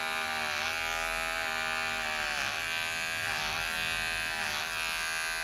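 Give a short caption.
Electric hair clipper running steadily as it is pushed through short hair. Its pitch dips briefly again and again as the blades take each pass.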